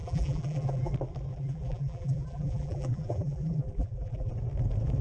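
Steady low rumble of wind and road vibration on a handlebar-mounted camera as a cyclocross bike rides over a dirt course, with scattered knocks and rattles from bumps in the ground.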